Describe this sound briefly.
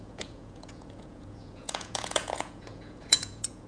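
Kitchen scissors snipping and crunching through the shell of a steamed mud crab's claw, with the shell cracking and crackling between the hands.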